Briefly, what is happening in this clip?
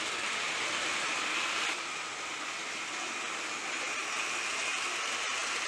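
Rivarossi model steam locomotive and passenger coaches running on model railway track: a steady whirring rattle of the motor and wheels.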